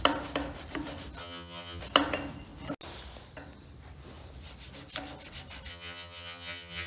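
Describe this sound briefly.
A small wire brush scrubs rust off the metal parts of an old grease gun in quick, even strokes, in two long dense spells. Between them the strokes come separately and are broken by sharp knocks.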